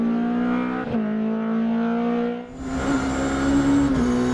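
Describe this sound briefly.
BMW M3 E30 rally car's four-cylinder engine at full throttle, first heard from the roadside as the car approaches, its pitch climbing and dropping through gear changes and braking.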